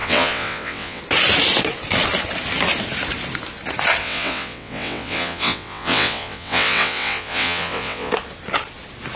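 Paper rustling and crinkling, with a few sharp knocks, as a cardboard takeaway pizza box is handled out of its paper bag on newspaper.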